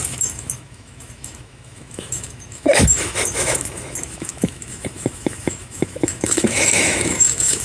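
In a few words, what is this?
dog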